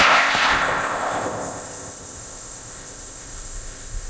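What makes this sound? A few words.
rifle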